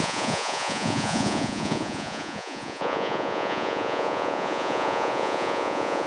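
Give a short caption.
After a short opening sound, an Alstom metro train runs along the track with a steady rumble and a run of wheel clicks over rail joints.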